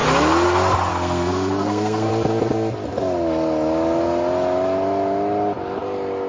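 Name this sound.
car engine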